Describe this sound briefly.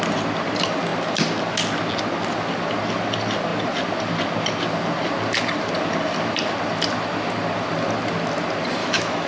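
A meal being eaten: scattered sharp clicks, as of utensils against a bowl or plate, with soft eating sounds over a steady background hiss.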